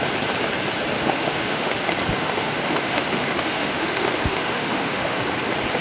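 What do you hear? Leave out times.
Rain falling steadily on the broad leaves of banana plants, an even unbroken hiss with faint scattered drop ticks.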